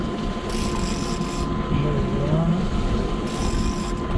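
Twin Yamaha outboard motors running steadily at trolling speed, with wind noise on the microphone.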